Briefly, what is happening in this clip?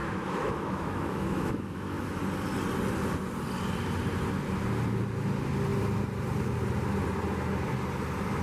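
Diesel engines of a coupled convoy of yellow rail track-maintenance machines (dynamic track stabilizer, tamping machine and ballast regulator) running as the train passes close by on the track.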